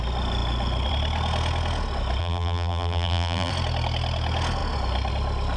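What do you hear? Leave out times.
Toyota Land Cruiser J40's 3.0 turbo-diesel engine running at low revs as the truck drives off-road: a steady low engine drone, with a thin high whistle that wavers up and down in pitch.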